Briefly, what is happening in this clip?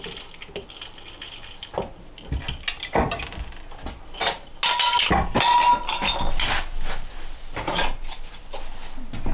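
Kitchen handling sounds at a wooden counter: irregular clinks and knocks of utensils, jars and dishes being picked up and set down on the counter and a wooden cutting board.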